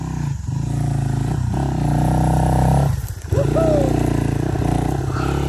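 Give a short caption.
Dirt bike engine running and revving in repeated bursts, with brief drops between them.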